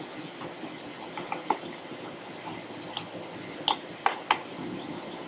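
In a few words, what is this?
computer mouse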